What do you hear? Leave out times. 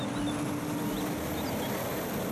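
Truck engine running with road noise.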